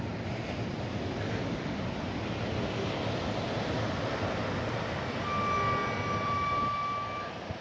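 Sea surf washing and breaking, a steady rush of wave noise. About five and a half seconds in, a high steady tone sounds for about two seconds over the surf.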